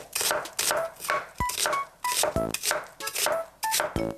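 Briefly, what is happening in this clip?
Kitchen knife slicing a peeled onion on an end-grain wooden cutting board.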